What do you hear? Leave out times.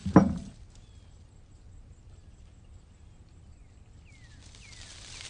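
Cleaver chopping through a whole pumpkin on a thick wooden chopping block.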